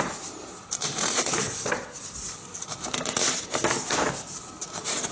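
Fingers handling the glossy pages of a large hardcover book: soft paper rustling with a handful of short, sharp crackles as a page edge is lifted.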